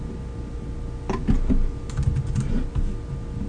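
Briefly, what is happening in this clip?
Scattered clicks and key taps at a computer.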